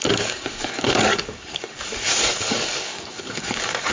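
Scissors cutting through the packing tape and cardboard of a parcel box: two sharp snips, about a quarter second and a second in, the second the louder, then a softer scraping rustle of cardboard and tape.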